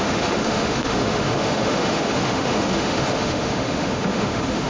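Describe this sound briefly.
Steady rain falling on a car's roof and windscreen, heard from inside the cabin.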